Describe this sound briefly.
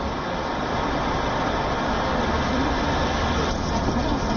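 Steady background hubbub of location sound.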